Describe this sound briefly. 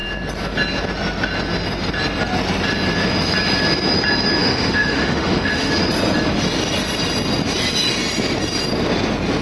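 Union Pacific freight train passing close by.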